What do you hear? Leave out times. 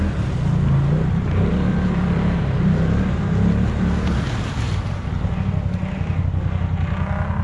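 ATV engine running hard, its pitch rising and falling again and again as the throttle is worked.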